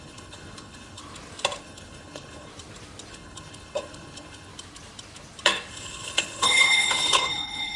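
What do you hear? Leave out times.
German Observer ship's clock striking its ship's-bell chime as its minute hand is turned by hand.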